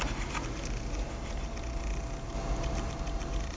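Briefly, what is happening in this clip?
Steady low rumble.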